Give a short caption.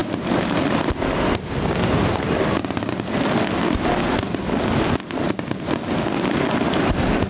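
Aerial fireworks display: shells bursting in a dense, near-continuous barrage of bangs, many close together, with no pause.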